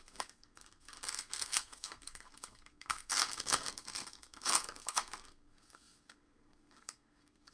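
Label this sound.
card pack wrapper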